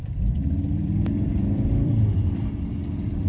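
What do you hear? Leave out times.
Car engine running with low road rumble, heard from inside the car.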